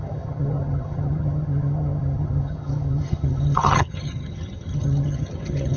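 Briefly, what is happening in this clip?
Radish leaves and stalks rustling and crackling against the microphone as the phone is pushed through them, over a steady low mechanical hum.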